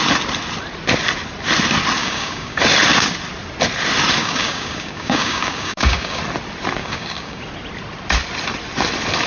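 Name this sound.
hoe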